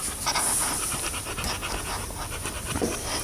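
A Boxer dog panting rapidly and rhythmically, mouth open with her tongue hanging out.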